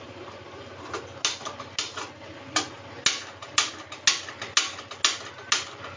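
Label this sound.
gas lighter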